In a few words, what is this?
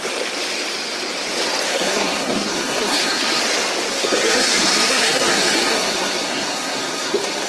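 surf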